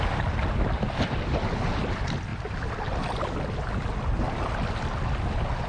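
Steady wind rumble on the microphone mixed with water splashing and lapping against a sailing kayak's hull.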